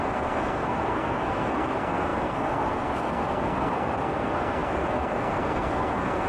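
Steady cabin noise of an Airbus A330 in cruise: engine and airflow noise, even and unbroken.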